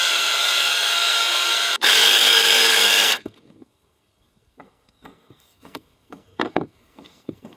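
DeWalt jigsaw cutting a composite deck board: two runs of steady motor-and-blade noise, the second louder, stopping a little over halfway through. After it come several light knocks of the cut board pieces being handled and set down on a wooden table.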